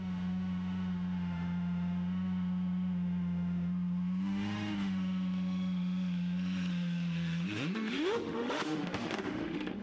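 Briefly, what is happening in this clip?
Lamborghini Aventador's V12 through a straight-piped Akrapovič exhaust.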